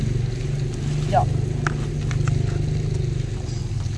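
A steady low mechanical hum, with a short voice call about a second in and a few light clicks.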